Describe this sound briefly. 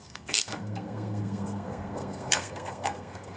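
Sharp metallic clinks of a socket extension and ratchet wrench against a bolt.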